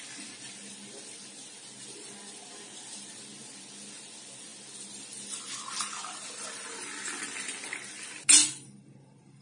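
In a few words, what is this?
pouring liquid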